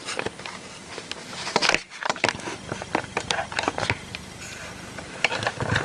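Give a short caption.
Handling noise as a laptop is turned over and set down on a desk: a series of clicks and knocks from its plastic casing.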